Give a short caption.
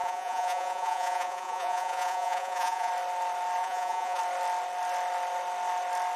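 Milling machine running.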